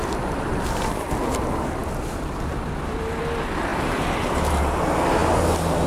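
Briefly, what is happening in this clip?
Street traffic noise.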